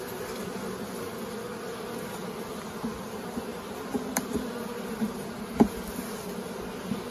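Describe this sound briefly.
Honey bees humming steadily in an open hive.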